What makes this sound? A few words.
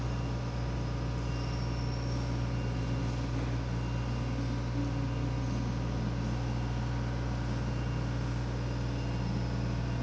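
hum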